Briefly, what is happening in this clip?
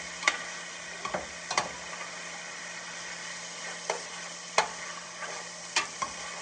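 Teriyaki-coated vegetables sizzling and steaming in a stainless steel pot over high heat.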